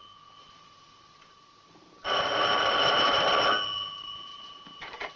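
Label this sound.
telephone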